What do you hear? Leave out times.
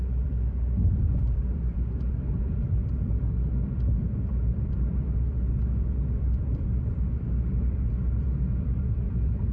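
Road noise inside a moving car: a steady low rumble of tyres and engine.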